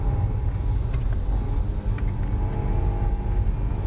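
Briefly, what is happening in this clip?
Honda S660's small turbocharged three-cylinder engine pulling hard, its revs rising and falling through the corners, over a heavy rumble of wind and road noise.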